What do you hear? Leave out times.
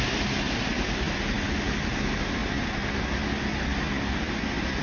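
Steady city street traffic: cars driving on a wet road, a continuous rumble and tyre noise with a faint low engine hum.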